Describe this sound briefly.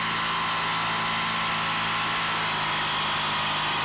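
Garden tractor engine running steadily while pulling a rear-mounted tiller through garden soil.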